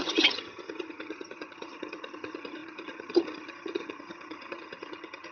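Small blue battery air pump aerating a bucket of live prawn bait, humming faintly and steadily, with a few soft knocks.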